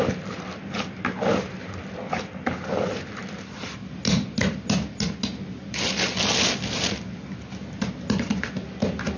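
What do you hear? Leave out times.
Hands kneading and folding soft bread dough in a plastic basin: irregular squishing, slapping and sticky tearing sounds as the dough is pressed, pulled and turned.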